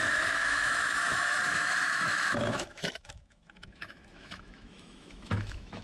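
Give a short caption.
Mini electric chainsaw running with a steady high whine in two runs.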